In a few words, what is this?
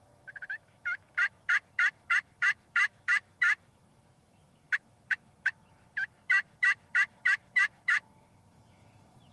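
turkey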